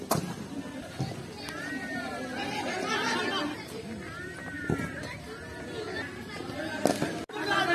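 Children's voices chattering and calling across an open practice ground, with a few sharp knocks: two about half a second apart at the start, another about four and a half seconds in and one near the end.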